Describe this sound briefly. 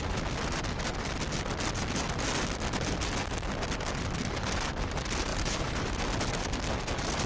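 Wind buffeting the microphone at the open window of a moving bus, with the bus's running and road rumble underneath.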